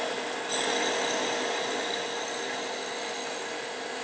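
Wood lathe running while a long 5/32-inch drill bit, held and pushed in by hand, bores into a spinning wooden pen blank: a steady cutting and rubbing noise over the lathe's constant hum.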